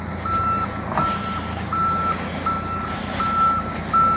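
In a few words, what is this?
reversing alarm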